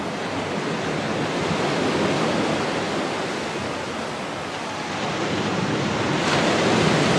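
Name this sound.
ocean waves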